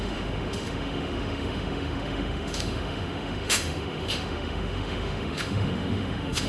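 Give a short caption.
A person eating chicken noodles with wooden chopsticks: soft chewing and slurping, with scattered small clicks of the chopsticks against the plate.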